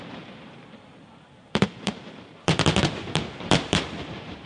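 Aerial fireworks shells bursting: two sharp bangs about two seconds in, then a rapid volley of about eight bangs over the next second or so, each trailing off briefly.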